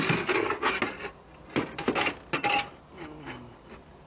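Clattering, rustling and knocks of a caught trout being handled and laid against a measuring ruler: a busy burst of clatter in the first second, then a few separate knocks.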